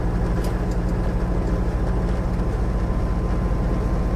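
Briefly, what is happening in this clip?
Semi-truck's diesel engine running steadily at low speed, with road noise, heard inside the cab. A faint steady whine sits over the low engine drone.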